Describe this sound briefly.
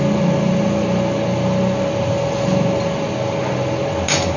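Stick (arc) welding on a steel frame.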